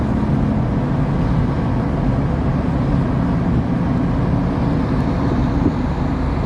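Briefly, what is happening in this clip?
Steady road and wind noise from inside a car moving on an expressway, with a low engine drone from heavy trucks running alongside.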